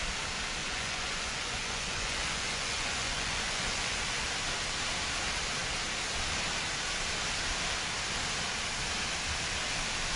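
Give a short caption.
Water rushing out of a dam's open sluice valve in a powerful jet and crashing into the river below, a steady, unbroken roar.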